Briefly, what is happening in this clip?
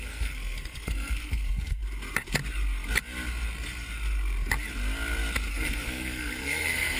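Off-road dirt bike engine revving up and down as it is ridden hard along a rough trail, heard from a camera mounted on the bike, with heavy wind rumble on the microphone and frequent knocks and rattles from bumps.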